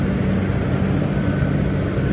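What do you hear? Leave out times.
Steady low hum of the 1997 Peterbilt 379 truck, heard inside the cab.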